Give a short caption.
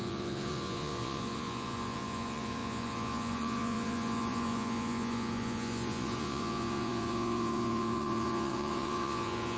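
Electric motor and hydraulic pump of a scrap-metal baler press running with a steady hum.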